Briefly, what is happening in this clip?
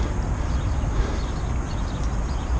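Steady wind buffeting an outdoor microphone.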